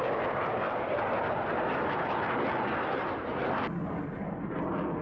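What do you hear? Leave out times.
Military jet flying over, a loud, dense jet-engine noise.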